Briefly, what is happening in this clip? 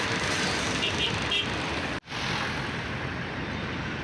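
Heavy truck engine and road traffic running steadily.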